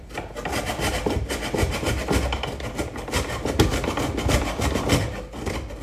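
Frozen ginger root being grated on a hand grater in a quick, irregular run of scraping strokes.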